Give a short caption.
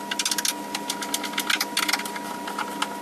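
Scattered clicks, taps and light rattles of plastic and metal panels and screws being handled as a rear-projection TV cabinet is taken apart.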